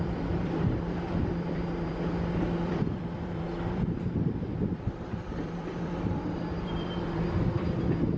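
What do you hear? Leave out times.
R46 subway train standing at the platform with its doors closed.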